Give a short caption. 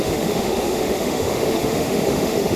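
Ocean surf breaking on a beach: a steady rushing noise with a low, fluttering rumble underneath.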